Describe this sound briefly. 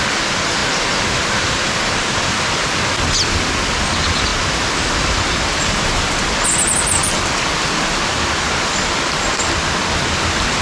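Steady outdoor background noise with a few faint, brief songbird chirps scattered through it.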